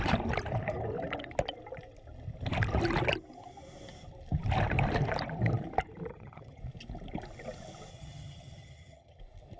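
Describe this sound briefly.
Scuba diver breathing underwater through a regulator.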